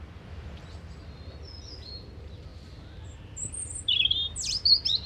Newtons Cove, Weymouth, Dorset, UK - under trees at Newtons Cove
wildlife at Newtons Cove.